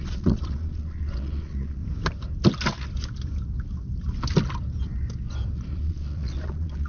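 A gill net full of mullet being hauled by hand into a small canoe: a handful of sharp slaps and knocks from the fish and the net against the hull, over a steady low rumble of wind and water.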